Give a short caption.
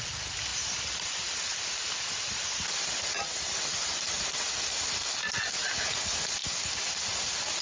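Battered shredded cabbage and carrot sizzling loudly in hot oil in a wok as fritters fry.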